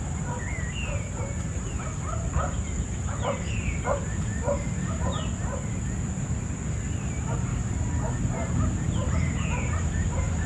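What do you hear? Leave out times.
Outdoor dusk ambience: many small birds chirping, with short rising and falling calls scattered throughout. Beneath them run a steady high-pitched insect drone and a low background rumble.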